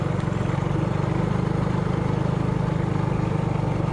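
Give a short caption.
Trailmaster Hurricane 200X mini bike's single-cylinder gas engine running under way at steady speed.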